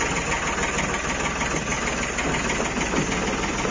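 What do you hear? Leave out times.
Diesel engine of a Farmtrac tractor towing a water tank, running steadily at low speed close to the microphone.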